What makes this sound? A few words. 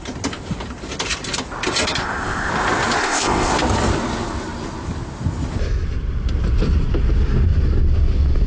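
hand tools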